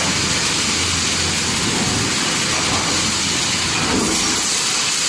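Automatic steel wire mesh welding machine running: a steady hiss of machine noise, with one short clunk about four seconds in.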